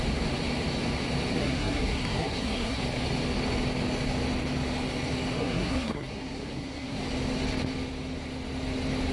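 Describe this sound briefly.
Scania N94UD double-decker bus under way, heard from the upper deck: its nine-litre five-cylinder diesel and drivetrain give a steady drone with a held whine.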